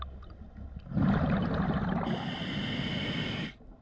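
Scuba diver breathing through a regulator underwater: a loud rush of exhaled bubbles starts about half a second in, a hiss joins it partway through, and both stop abruptly about two and a half seconds later.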